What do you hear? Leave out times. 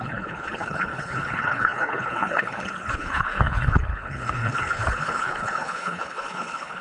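Scuba diver's regulator breathing underwater.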